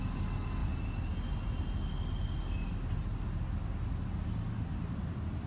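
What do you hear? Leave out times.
Steady low rumble of city buses and road traffic alongside the busway platform.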